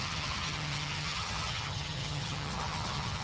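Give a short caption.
Lockheed C-130 Hercules's four Allison T56 turboprop engines at takeoff power as it rolls down the runway and lifts off.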